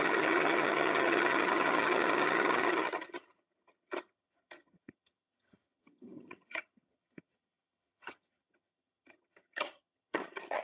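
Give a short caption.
Domestic electric sewing machine stitching fabric in three runs.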